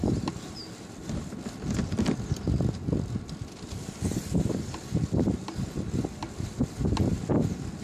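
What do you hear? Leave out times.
Bicycle towing a dog buggy trailer, rolling along a paved street.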